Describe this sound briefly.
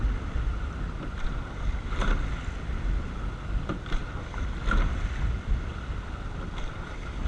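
Rowing eight under way.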